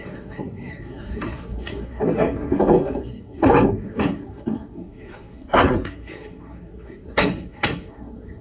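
Pool balls clacking against each other and knocking on the table as they are handled and rolled out onto a pool table. There is a string of sharp clacks through the second half, the loudest about five and a half seconds in.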